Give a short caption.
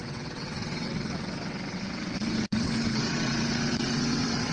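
1985 GMC pickup's engine revving hard under load as it drags a truck-pull sled.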